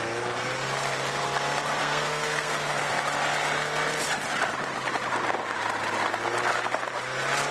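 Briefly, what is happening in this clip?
Ford Escort van's diesel engine revving up and down as the van is thrown around on snow.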